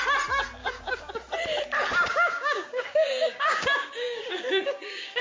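A woman laughing hard, in quick repeated bursts.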